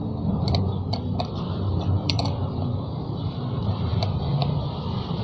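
Light metallic clicks as a small wrench and pliers tighten the nut onto a motorcycle inner tube's valve stem, scattered and irregular, heard over a steady low motor rumble.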